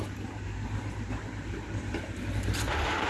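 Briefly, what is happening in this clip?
Street traffic: a motor vehicle passing close.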